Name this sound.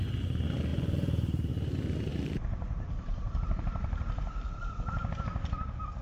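siren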